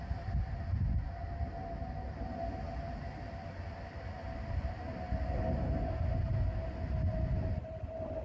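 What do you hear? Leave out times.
Jet engines of a United Airbus A320-232 (IAE V2500 turbofans) on approach overhead.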